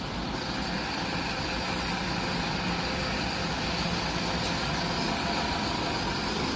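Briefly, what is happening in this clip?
City bus diesel engines running close by.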